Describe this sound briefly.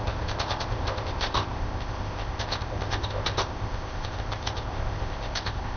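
Typing on a computer keyboard: irregular key clicks, a short sentence typed at an unhurried pace, over a steady low hum.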